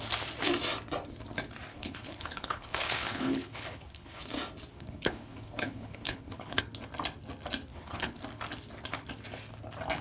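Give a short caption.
Close-miked biting and chewing of a large choux cream puff drizzled with melted Nutella chocolate: many short mouth clicks and smacks, with a few louder bites.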